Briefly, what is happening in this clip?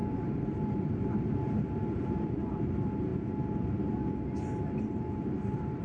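Inside the cabin of a Boeing 787 Dreamliner on its takeoff roll: a steady deep rumble of the engines and the wheels on the runway, with a thin engine whine held at one pitch above it.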